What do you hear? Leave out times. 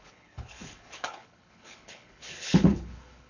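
Steel brake spindle parts being handled and set down on a workbench: a handful of separate clunks and knocks.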